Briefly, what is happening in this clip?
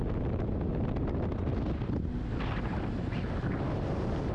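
Motorcycle engine running at a steady cruise, with heavy wind noise buffeting the microphone.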